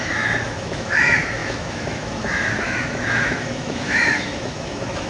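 A bird calling repeatedly: six short calls spread over about four and a half seconds, over a faint steady hiss.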